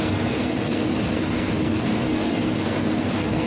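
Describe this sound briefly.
Vacuum cleaner running steadily, with an even rushing sound over a low drone, as its hose nozzle is drawn across the face of a foam mattress.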